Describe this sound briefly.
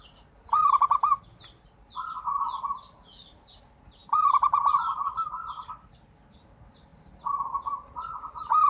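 Zebra dove (perkutut) cooing.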